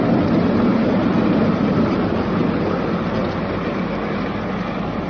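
Ride-on miniature steam train with a string of passenger coaches running past on the track, its noise fading as it pulls away.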